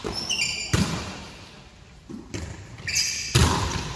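Volleyball being hit during play in a large gym hall: two sharp smacks about two and a half seconds apart, each ringing on in the hall. Short high squeaks of sneakers on the hardwood floor come just before each hit.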